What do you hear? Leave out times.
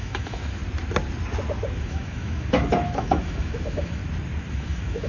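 Chickens clucking faintly a few times over a low steady hum, with scattered light clicks.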